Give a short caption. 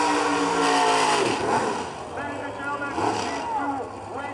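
Drag car burnout.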